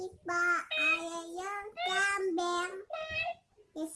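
Yellow plush dancing duck toy's speaker, a high child-like voice singing a short tune in held notes of about half a second each, with brief gaps between them.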